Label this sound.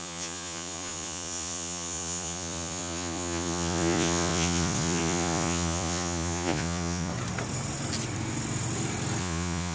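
vehicle engine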